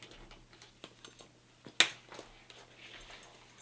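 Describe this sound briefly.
Handling noise from a padded nylon shotgun scabbard with a shotgun in it: scattered clicks, knocks and fabric rustles as the gun, the scabbard and its sling's metal clips shift on the tabletop.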